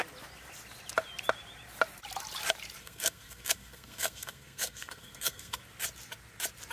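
Knife slicing lemongrass stalks on a wooden chopping board: short sharp knocks of the blade hitting the board. The knocks are irregular at first, then settle into a steady stroke a little under twice a second.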